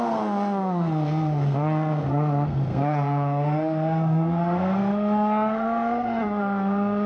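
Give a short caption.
Slalom rally cars' engines revving hard, the pitch repeatedly climbing under acceleration and falling away as the cars brake and change gear between the cones.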